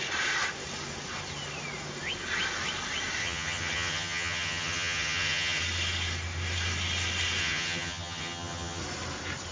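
A garden hose spray nozzle hisses steadily as it rinses a cast iron Dutch oven, with water splashing into the pot and onto a plastic tarp. The spray flushes out the rusty, foamy water left from a long vinegar-and-water soak.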